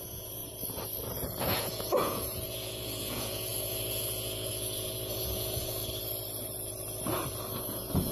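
Nebulizer air compressor running with a steady hum and hiss, driving the jet nebulizer's mist. Over it come a few brief sniffs from a dog nosing at the mask and a single sharp tap about one and a half seconds in.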